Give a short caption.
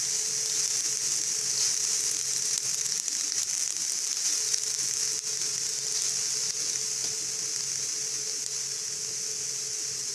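Minced garlic sizzling in hot oil in a nonstick frying pan.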